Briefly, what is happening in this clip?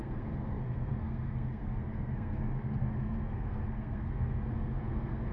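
Cabin noise inside a 2014 Volkswagen Passat 1.8T cruising at highway speed.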